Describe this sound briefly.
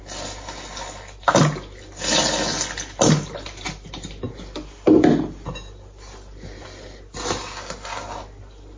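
Wooden spoon stirring and scraping a dry, crumbly biscuit mix in a ceramic mixing bowl, with irregular knocks of the spoon against the bowl and short scrapes.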